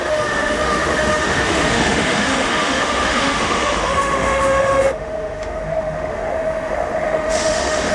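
Electric multiple-unit trains on the line through the station: in the first half an approaching train's steady whine of several tones over rail noise, then after an abrupt change about four and a half seconds in, a Great Northern electric multiple unit drawing closer, its running noise growing louder.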